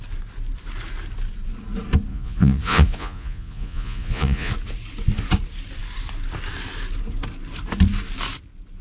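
Heavy round logs being handled and set in place: several dull wooden knocks as log meets log, the loudest a few seconds in and another near the end, over scraping and rustling as the log is dragged along.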